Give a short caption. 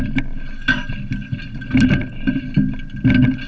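Irregular knocks and clanks on a metal flagpole as a climber works his way up it, over a steady low rumble and a faint steady high tone.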